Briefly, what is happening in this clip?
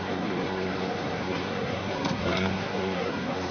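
Engine-driven welder's engine running steadily.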